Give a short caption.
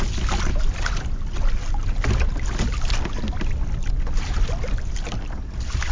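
Strong wind buffeting the microphone in uneven gusts, with choppy water lapping and slapping against a plastic kayak hull.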